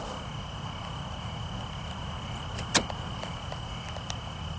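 Crickets trilling in one steady high tone over a low, steady rumble, with one sharp click about three seconds in.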